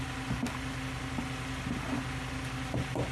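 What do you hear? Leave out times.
Small clay plant pot handled and set down on a tabletop: a few faint taps.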